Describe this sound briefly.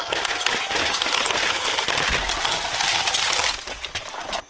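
Twin-shaft shredder's steel cutter discs crushing and tearing plastic Halloween figures.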